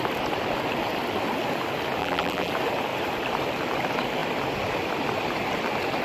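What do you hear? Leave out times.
Steady rush of a shallow river flowing over stones: a constant, even water noise that shifts slightly in tone a few times.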